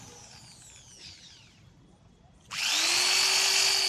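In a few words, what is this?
electric drill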